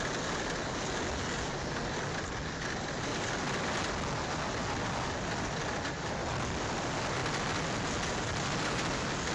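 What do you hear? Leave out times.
Monobob bobsleigh running down an ice track, its steel runners grinding and rumbling on the ice with a rush of air.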